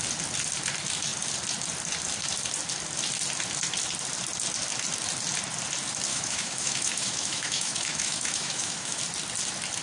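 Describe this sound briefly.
Steady rain falling: a dense, even hiss with many fine ticks of individual drops.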